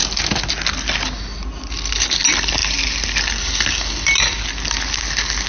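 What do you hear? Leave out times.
Fried crackers (kerupuk) crackling and fizzing as they soak up soup broth in a bowl while a spoon stirs them, with a couple of sharp clicks of the spoon.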